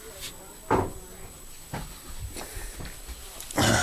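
A few light knocks and bumps with rustling handling noise, as of equipment and cables being moved around, the loudest knock near the end.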